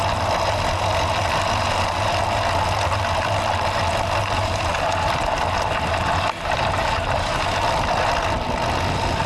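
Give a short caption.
Steady, muffled riding noise from a bike on the move at night.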